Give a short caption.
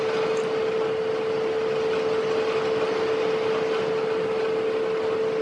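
A steady hum at one unchanging pitch over an even hiss.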